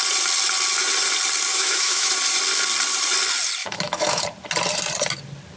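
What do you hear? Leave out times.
Electric mixer with a wire whisk attachment whipping dalgona coffee into foam in a glass: two steady motor runs.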